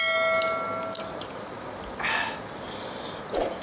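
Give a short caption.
Stainless steel dishes clinking as hands eat from them.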